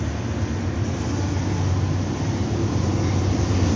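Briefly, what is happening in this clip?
Norfolk Southern double-stack intermodal freight train rolling past, a steady rumble of wheels on the rails that grows gradually louder.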